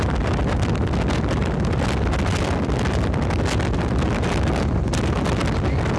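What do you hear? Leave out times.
Strong wind buffeting the microphone: a loud, steady low rumble with irregular gusts crackling through it.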